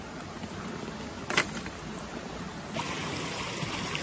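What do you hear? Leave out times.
Mountain stream running steadily.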